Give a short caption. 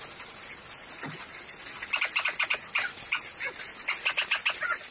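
An animal chirping.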